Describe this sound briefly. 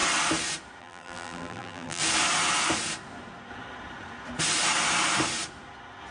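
Automatic bottle-neck trimming machine running its cycle.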